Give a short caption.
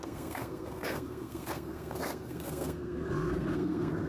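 Minibus engine idling with a steady hum.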